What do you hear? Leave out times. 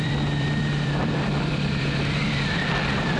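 Kawasaki Z900 inline-four motorcycle engine running at a steady cruising speed, its note holding nearly level with small dips in pitch, under steady rushing wind and road noise on the camera microphone.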